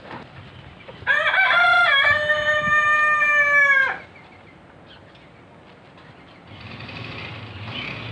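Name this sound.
rooster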